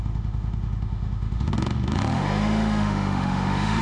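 ATV engine running at low revs with a pulsing rumble, then revving up sharply about two seconds in and held at high revs as the quad pulls through deep mud.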